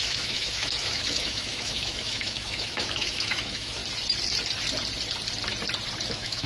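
Egg-and-herb fritters shallow-frying in hot corn oil in a frying pan: a steady sizzle with scattered pops of spitting oil.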